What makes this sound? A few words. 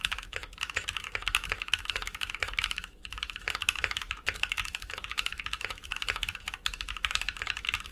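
mechanical keyboard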